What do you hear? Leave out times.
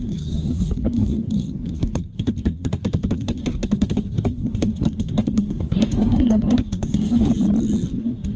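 A loud, steady low rumble aboard a small aluminium fishing boat.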